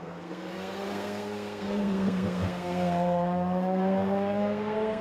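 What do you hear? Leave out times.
Mitsubishi Lancer Evolution VIII rally car's turbocharged four-cylinder engine at full throttle, its pitch climbing through each gear and dropping back at every upshift, several times over.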